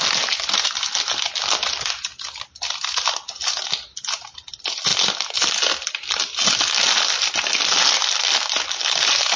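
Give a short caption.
Foil-plastic snack wrapper crinkling almost without pause, with short breaks, as a baby monkey picks and tugs at it with its fingers.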